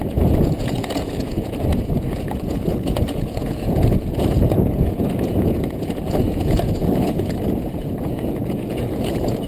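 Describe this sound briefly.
Mountain bike ridden hard over rough dirt and loose rock: a continuous rumble of tyres on the trail with irregular knocks and rattles from the bike, close to an onboard camera.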